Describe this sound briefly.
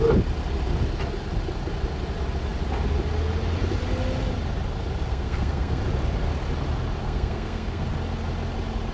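Small vineyard tractor's engine running steadily as it drives along.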